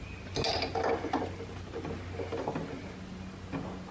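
Socket ratchet clicking in short strokes as an oil drain fitting is snugged into the engine block, loudest about half a second in and trailing off, with one more click near the end.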